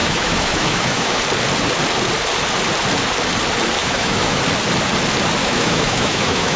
Nowe Warpno, Polska - sound of fountain